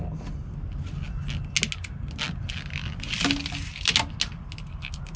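Corrugated plastic wire wrap being handled and worked around a bundle of wires, giving scattered clicks and crinkling rustles, with a longer rustle a little past halfway.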